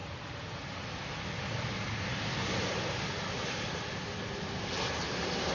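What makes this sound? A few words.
jet airliner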